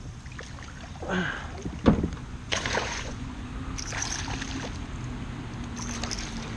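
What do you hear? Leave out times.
Hooked largemouth bass thrashing and splashing at the water's surface, with irregular splashes and knocks from the kayak and paddle.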